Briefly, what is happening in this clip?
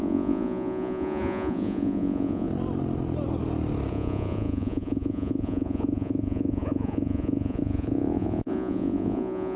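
Turbocharged 2021 Yamaha YZ450F's single-cylinder four-stroke engine running loud from the rider's seat while being ridden, its revs rising and falling several times.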